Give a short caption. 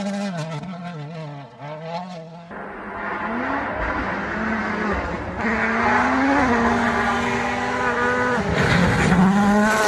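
World Rally Car engines at full throttle on gravel stages, the pitch rising and dropping again and again with each gear change.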